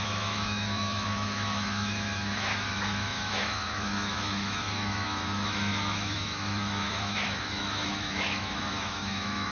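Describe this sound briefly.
Electric hair clippers running with a steady low hum while taking bulk out of a man's hair, with a few faint clicks.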